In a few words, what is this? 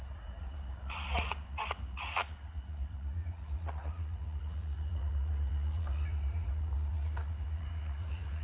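radio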